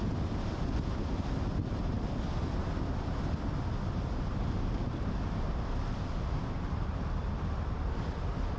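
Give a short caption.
Steady rush of wind over a car-mounted microphone, mixed with tyre and road noise from the car driving at road speed.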